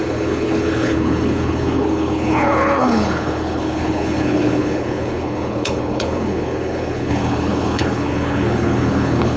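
Sharp metallic clicks from a long-handled wrench being worked on a car's wheel nut: a pair about five and a half seconds in and a single one about two seconds later. They sound over a steady low hum.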